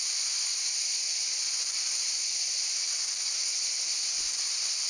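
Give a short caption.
Chorus of cicadas singing.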